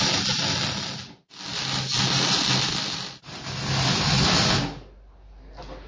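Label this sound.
arc welder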